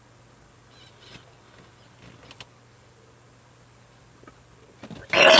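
A man retching over a bucket: near silence, then one loud, hoarse gag near the end, brought on by nausea.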